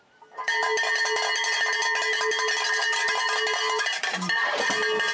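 Handheld cowbell rung rapidly and continuously for about five seconds, a dense run of metallic clanks with a steady ringing pitch, starting about half a second in and stopping shortly before the end.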